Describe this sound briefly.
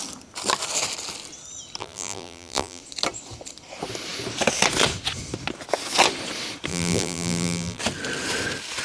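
Packing material being pulled off and sorted from a boxed e-bike: plastic and foam rustling, crinkling and tearing, with several sharp knocks and clicks scattered through.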